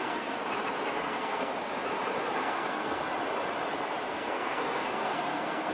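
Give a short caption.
ED4M DC electric multiple unit passing close by: the steady rolling noise of its carriages' wheels on the rails, holding an even level throughout.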